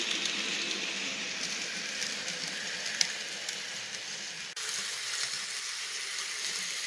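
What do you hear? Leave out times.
Model train running on the layout track, a steady whirring hiss of motor and wheels on rail.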